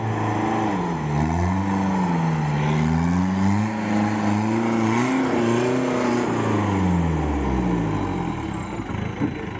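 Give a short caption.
A 4x4 off-road vehicle's engine revving hard.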